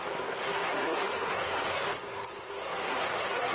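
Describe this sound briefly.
A 350 cubic-inch V8 MerCruiser inboard engine runs at a steady pitch as the boat moves under way. Water rushes and splashes along the hull in its wake.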